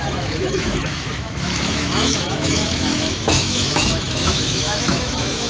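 A large batch of lassi being churned with a tall wooden churner spun by hand in a steel pot, against steady street-stall noise of voices and traffic. Two sharp clicks come a little past halfway.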